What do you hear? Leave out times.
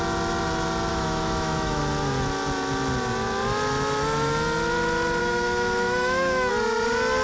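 Whine of a carbon-fibre Mini H quadcopter's four T-Motor 2206 brushless motors spinning Gemfan 5030 two-blade props, heard from the onboard camera in flight over a steady rush of air.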